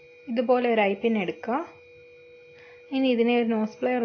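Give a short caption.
A faint steady electrical hum made of a few held tones.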